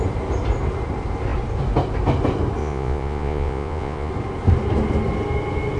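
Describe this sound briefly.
Seibu 2000 series electric commuter train running, heard from inside the car.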